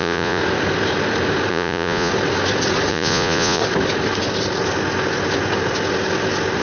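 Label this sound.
hum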